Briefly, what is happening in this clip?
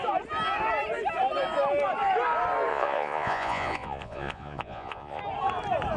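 Spectators on the touchline cheering, shouting and laughing, many voices overlapping with no single clear speaker.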